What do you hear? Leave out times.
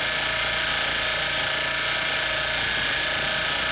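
Radio-controlled helicopter's motor and rotor heard from a camera on board the helicopter, a loud, steady mechanical whine with several fixed tones in flight.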